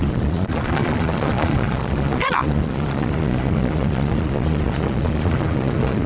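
Steady rushing rumble of a dog-drawn sled gliding over snow, with wind buffeting the microphone. About two seconds in, a short rising call cuts through.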